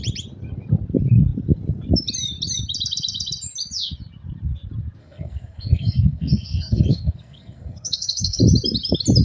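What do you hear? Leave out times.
European goldfinch singing in bursts of rapid, twittering trilled phrases, four or five runs with short gaps between them.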